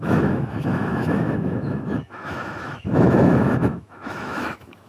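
A rider's breathing heard close on a Sena 10C Evo helmet headset microphone, several breaths in a row, the third the loudest.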